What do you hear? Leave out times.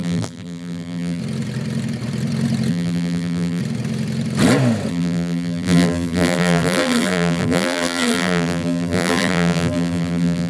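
A 1980 Honda CB650 Custom's air-cooled inline-four is running through aftermarket Kerker 4-into-2 exhausts.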